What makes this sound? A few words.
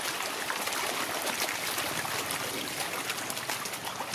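fish splashing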